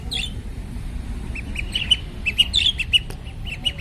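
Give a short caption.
White ducklings peeping.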